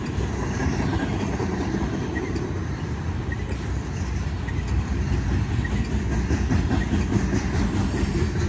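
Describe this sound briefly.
Loaded coal hopper cars rolling past on the rails.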